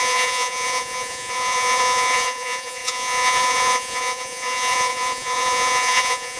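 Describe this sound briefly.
Milling machine cutting a slot into a Damascus steel guard blank with an end mill.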